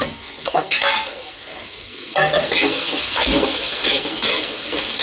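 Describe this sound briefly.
Chopped onion, dry coconut and garlic sizzling in a kadai while a steel spatula stirs them, scraping and clinking against the pan at irregular moments. They are being roasted only to a light golden for a ground masala paste.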